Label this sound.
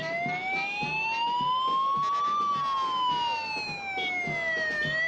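siren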